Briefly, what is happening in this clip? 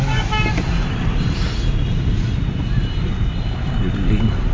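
Road traffic heard from inside a moving vehicle: a steady engine and road rumble, with several short horn honks.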